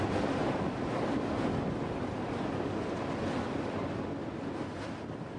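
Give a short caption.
Steady rumble and rush of a moving freight train heard from aboard the car, with wind buffeting the microphone.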